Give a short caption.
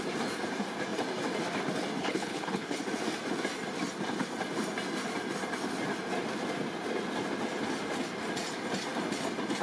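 Freight train of railway tank cars rolling past close by: a steady rumble of wheels on rail with the clickety-clack of wheelsets crossing rail joints.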